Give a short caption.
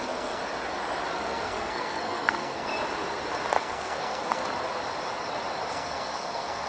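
Narrow-gauge steam locomotive and its carriages running slowly along the track toward the listener, growing louder as they near.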